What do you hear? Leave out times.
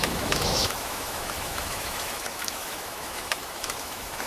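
Steady rain falling on sandy ground, a continuous hiss with scattered individual drops ticking sharply.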